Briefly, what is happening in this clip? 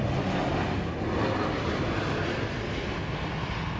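Jet engines of a landing Boeing 737.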